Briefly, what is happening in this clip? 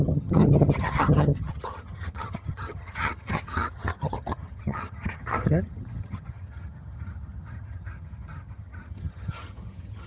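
Belgian Malinois panting hard after fetching.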